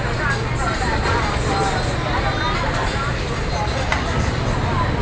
Neihu Rd., Taipei City - Night market
Walk in the park, Traffic Sound, Night market, A variety of shops and tapas
Binaural recordings
Neihu District, Taipei City, Taiwan